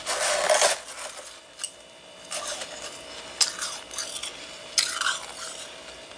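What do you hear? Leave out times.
Close-miked crunching and chewing of mouthfuls of soft, powdery freezer frost grown with a humidifier. Crackly chewing runs throughout.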